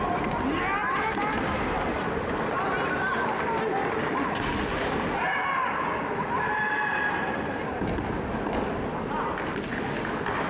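Kendo fencers' kiai: drawn-out shouts, with the longest cry held about a second and a half past the middle, over the steady hum of a gymnasium crowd, and a few sharp clacks of bamboo shinai late on.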